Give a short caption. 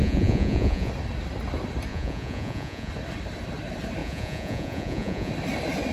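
Freight cars of a BNSF manifest train rolling past close by.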